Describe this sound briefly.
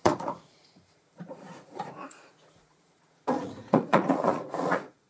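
Knocks and rubbing of wood against wood from a wooden toy kitchen oven as things are pushed in and handled.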